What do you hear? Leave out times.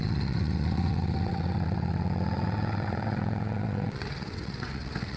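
Motorcycle engines as several bikes in turn ride through tight hairpin bends, the note rising and falling as each one slows into the curve and accelerates out.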